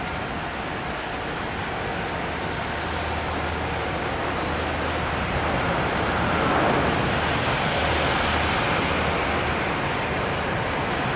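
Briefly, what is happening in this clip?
Airbus A320 jet airliner landing.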